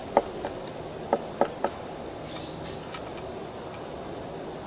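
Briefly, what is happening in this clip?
Blue tit pecking at the wood of a nest box: bouts of rapid, sharp taps, four runs of them, with high bird chirps and twitters over them.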